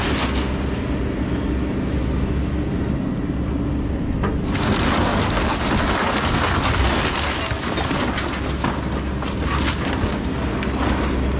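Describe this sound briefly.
Takeuchi TB2150 excavator's diesel engine running under hydraulic load as its bucket and thumb tear into a wooden house.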